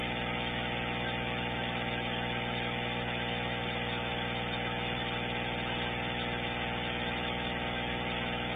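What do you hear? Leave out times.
A steady, unchanging hum with many evenly spaced overtones.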